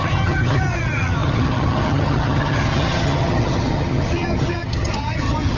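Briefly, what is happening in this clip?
CSX intermodal freight train passing.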